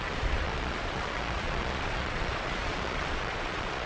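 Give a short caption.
Steady rushing wind noise with an uneven low rumble.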